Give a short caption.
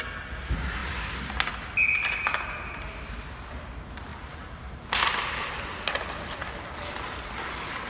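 Hockey game play in a rink: scattered sharp clacks and knocks of sticks and puck over a steady haze of skating noise.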